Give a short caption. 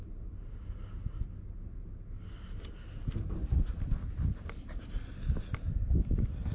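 Footsteps on a concrete walkway, with irregular thuds and knocks from the phone and clothing being handled.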